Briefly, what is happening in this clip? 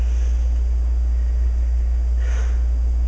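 A loud, steady, deep hum.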